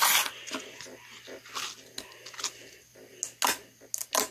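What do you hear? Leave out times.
Clear blue slime peeling out of a plastic tub and being handled on a tabletop.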